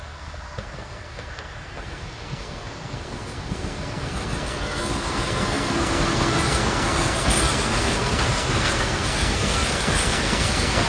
near Allrath, Germany - Close brown coal train
Specially strengthened tracks to take the weight of the brown coal loads run from the mines to the power stations.